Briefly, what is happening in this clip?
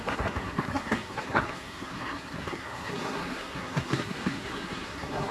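Passenger coach of the Uttarbanga Express running along the track, heard from its open side.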